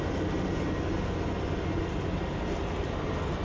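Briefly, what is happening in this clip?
Steady low diesel engine hum of a harbour tug working at a container ship's bow.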